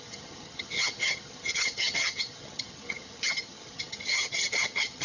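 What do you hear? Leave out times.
Flat hand file worked along the edge of a small metal strip to knock off the burrs: quick rasping strokes in short runs, with a light metallic ring, broken by brief pauses.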